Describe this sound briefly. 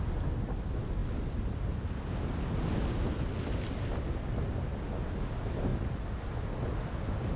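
Sea surf washing and breaking against rocks, with steady wind buffeting the microphone and giving a low rumble.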